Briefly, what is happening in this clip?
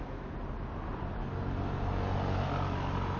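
City road traffic: a steady wash of car engine and tyre noise.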